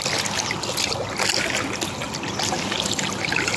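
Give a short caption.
Kayak paddle strokes in calm water, splashing and dripping, with scattered small knocks. Short high chirps come now and then.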